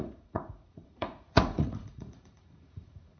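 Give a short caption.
Kitchen knife cutting through a block of clear melt-and-pour soap on a wooden cutting board: a quiet stretch.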